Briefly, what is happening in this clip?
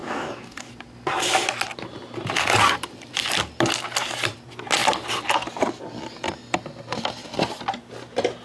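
Crinkling and rustling of trading-card pack wrappers as the packs are handled and stacked.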